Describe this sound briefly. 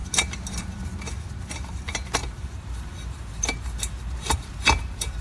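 Scattered small metallic clicks and clinks of a screwdriver working the bolts that hold the dust pipe support on a B2 edger floor sander's metal body. Three sharper clinks stand out.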